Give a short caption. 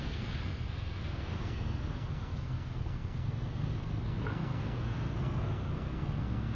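Motorbike riding along a wet road: steady engine and road noise with a heavy low rumble of wind on the microphone.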